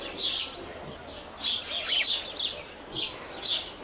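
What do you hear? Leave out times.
Small birds chirping.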